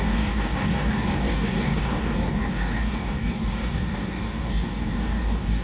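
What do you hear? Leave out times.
Empty covered hopper cars of a freight train rolling by: a steady rumble of steel wheels on the rails, with a thin, high wheel squeal running over it.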